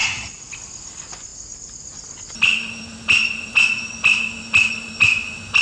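Fork-marked lemur territorial calls: a series of sharp, short calls repeated about twice a second. They break off just after the start and resume after about two and a half seconds of quiet.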